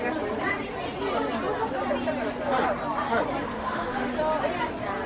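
Indistinct background chatter: several voices talking at once, no words clear.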